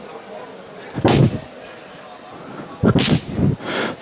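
Homemade whip of broom handle, climbing rope and bootlace cracked twice, about two seconds apart. Each crack is sharp and short. The crack is the signal that tells hunting hounds to stop what they are doing.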